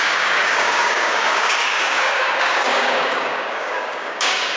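Ice hockey play: skates scraping the ice and sticks clacking over a steady rink noise, with one sharp bang near the end.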